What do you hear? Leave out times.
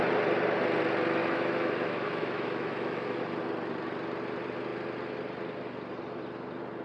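Cub Cadet ZTS1 zero-turn mower running as it passes close and drives away, its engine hum fading steadily into the distance.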